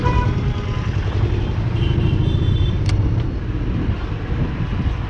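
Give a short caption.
Street traffic and a dense low rumble heard from a bicycle rolling along a busy town road.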